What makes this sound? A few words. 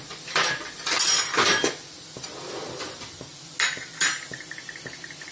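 kitchen utensils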